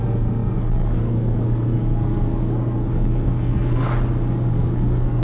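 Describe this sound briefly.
Car driving, heard from inside the cabin: a steady low drone of engine and road noise, with a few brief faint clicks scattered through.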